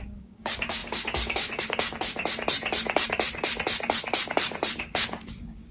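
Pump-action makeup setting spray bottle (Revolution Pro Supreme Hold Finishing Spray) spritzed over and over in quick succession, about six short sprays a second for around four and a half seconds, then one or two more near the end.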